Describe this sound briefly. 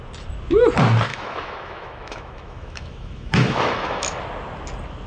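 Gunshots at a rifle range.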